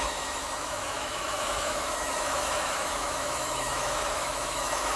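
Heat gun blowing a steady rush of hot air onto a phone's back cover, warming it to soften the adhesive before prying the cover off.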